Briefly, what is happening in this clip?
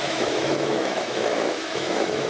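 Handheld electric mixer running, its beaters whirring through a creamy butter, sugar and egg batter in a stainless steel bowl.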